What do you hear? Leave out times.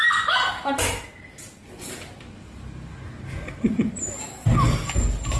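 A puppy whining and whimpering in many short, high-pitched cries while begging for a treat.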